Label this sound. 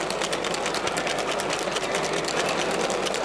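cocktail shaker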